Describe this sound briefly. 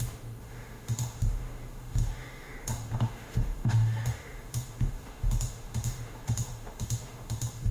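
Irregular clicks and taps from a computer mouse and keyboard, some in quick runs, with soft low thuds and a faint steady hum under them.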